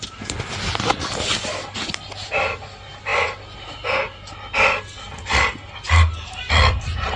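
A dog panting hard in short, regular huffs, about one every three-quarters of a second, starting about two and a half seconds in. There are a few sharp clicks before the huffs begin and a couple of dull thumps near the end.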